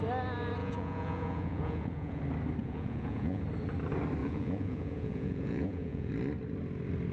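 Motorcycle engine running under way with wind rushing over the helmet-mounted microphone, its pitch drifting up and down as the rider changes speed.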